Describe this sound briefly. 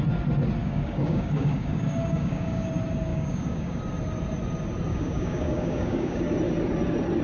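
JR West 207 series electric train heard from inside the car, its Toshiba IGBT inverter and traction-motor whine falling slowly in pitch as the train slows on the approach to Kashima.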